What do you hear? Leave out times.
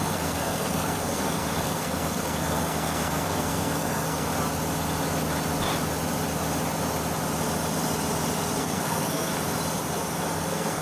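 Volvo B6BLE single-deck bus heard from inside the passenger saloon while under way: a steady diesel engine hum with road and tyre noise.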